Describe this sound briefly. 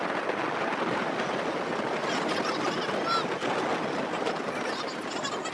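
Steady rush of a vehicle travelling along a road: engine, tyre and wind noise with no change in pace, and a few faint short high chirps over it.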